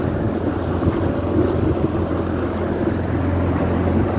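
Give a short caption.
A boat's motor running steadily as a low, even hum while the boat moves across calm water, with wind buffeting the microphone and water rushing along the hull.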